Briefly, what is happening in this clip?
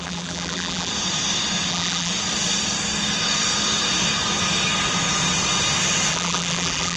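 Airbus A320-214's CFM56-5B turbofans at low taxi thrust: a steady jet whine with a constant high tone, growing louder as the airliner taxis closer along the runway.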